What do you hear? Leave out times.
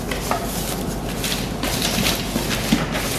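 Handwriting: a run of faint, short scratchy strokes of a pen or marker as a line of algebra is written out.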